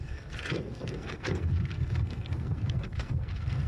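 Wind buffeting the microphone in gusts, with a few brief rustles about half a second to one and a half seconds in.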